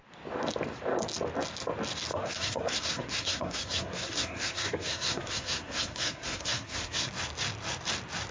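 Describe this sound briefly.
Food being prepared by hand.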